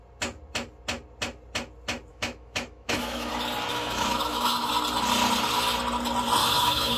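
Philips EP2221 automatic espresso machine filling and priming its empty water circuit, the sound a new machine makes on first use: a row of evenly spaced clicks, about three a second, then the water pump running loudly for about five seconds before stopping abruptly.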